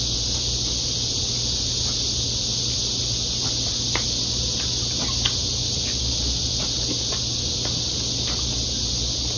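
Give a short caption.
A steady high-pitched hiss over a low hum, with a few faint clicks and crackles of cooked shrimp shells being peeled apart by hand.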